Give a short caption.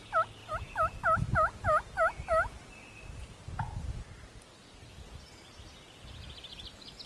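Wild turkey yelping.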